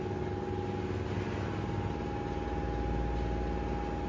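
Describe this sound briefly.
Electric piston air compressor running with a steady hum, with a few knocks and a sharp click as a tyre is worked onto its rim on a tyre-changer machine.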